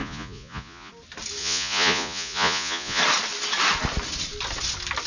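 A traditional bundled-grass broom sweeping a bare earth floor strewn with debris. A few soft strokes come first, then a quick run of repeated swishing strokes from about a second in.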